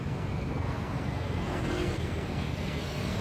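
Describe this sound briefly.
Busy road traffic at close range, cars and motorcycles passing with a steady low engine rumble and tyre noise.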